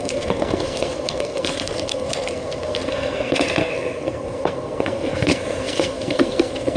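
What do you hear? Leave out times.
Plastic shrink-wrap on an iPad mini box being cut with scissors and pulled off: irregular crinkling, tearing and scraping, with sharp crackles throughout. A steady faint hum runs underneath.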